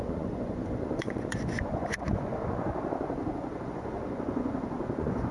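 A steady low engine drone of a distant helicopter under a wash of outdoor rumble, with a few sharp clicks close together around one and a half seconds in.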